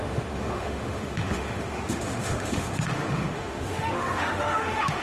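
A soccer ball being struck on an indoor turf field: a scatter of sharp thumps, the loudest a quick pair about two and a half seconds in, with a player's drawn-out call shortly before the end.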